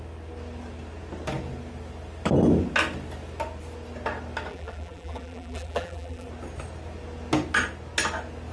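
Metal pliers clicking and scraping against a nail in a wooden chair slat as it is worked out, with a louder knock about two seconds in and scattered clicks after.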